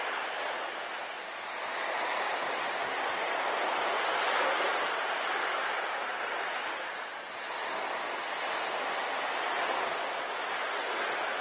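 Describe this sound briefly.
Small waves washing on a shore.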